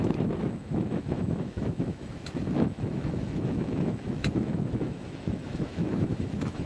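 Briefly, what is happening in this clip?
Wind buffeting a camcorder microphone on a boat out on choppy sea, a steady fluttering rumble with water noise underneath.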